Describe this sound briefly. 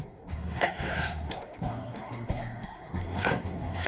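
Kitchen knife cutting vegetables on a cutting board.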